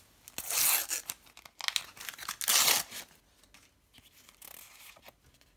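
A foil sticker booster packet being torn open: three loud ripping rasps about a second apart, followed by fainter crinkling as the stickers are pulled out.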